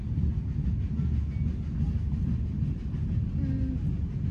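A passenger train carriage running along the track: a steady low rumble of wheels on rails, heard from on board.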